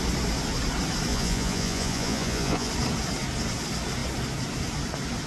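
Steady outdoor background noise: a low rumble under an even hiss, with no distinct event standing out.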